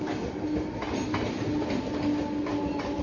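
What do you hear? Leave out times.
Mumbai suburban EMU local train running past close by, its wheels clattering over the rail joints with a steady whine.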